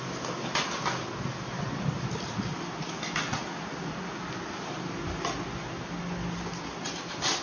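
A few light clicks and knocks of small household objects being handled, over the steady hiss of a room fan.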